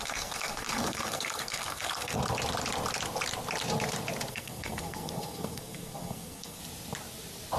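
Scattered applause from a small crowd, separate hand claps that thin out over a few seconds until only a few lone claps are left near the end.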